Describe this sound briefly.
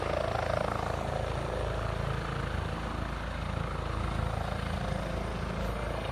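Air-ambulance helicopter running close by at low height: a loud, steady rotor and turbine noise with a high, even whine over a low rumble, swelling a little a few times.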